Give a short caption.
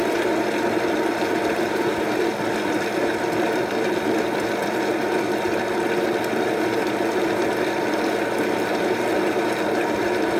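Youngyangwang baby-food porridge maker running with a steady motor whir as its blade grinds the food inside.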